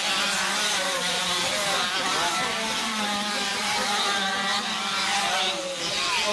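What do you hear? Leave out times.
Several small motocross bikes revving hard as the pack races past, their engine pitches rising and falling over one another.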